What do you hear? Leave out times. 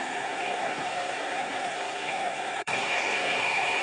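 Creality CR10 3D printer printing at about 600% speed: its fan whirs steadily while the stepper motors whine in short runs that glide up and down in pitch as the print head moves.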